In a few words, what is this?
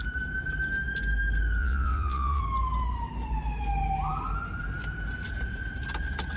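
siren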